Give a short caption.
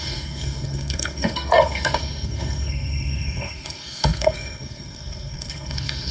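Metal ladle clinking against a stainless steel pot and bowl while soup is ladled out: a few sharp knocks with short ringing.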